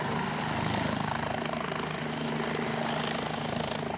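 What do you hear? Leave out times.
Helicopter coming in to land and hovering low.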